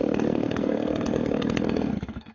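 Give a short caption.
Ported Husqvarna 288 XP two-stroke chainsaw running wide open at a steady pitch as its freshly filed chain pulls itself through a log.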